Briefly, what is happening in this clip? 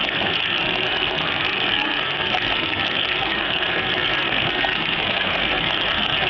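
PCMC 23 cm napkin machine running: a loud, steady, rapid mechanical clatter that never lets up.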